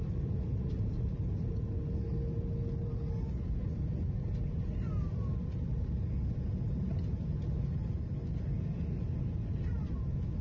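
Steady cabin noise of an Airbus A330-300 airliner in flight: a loud, even, deep rumble of engines and rushing air.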